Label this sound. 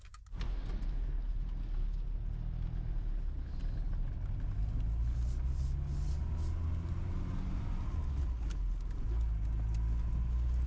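car engine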